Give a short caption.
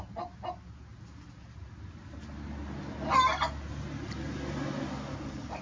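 Chickens clucking in short, quick notes.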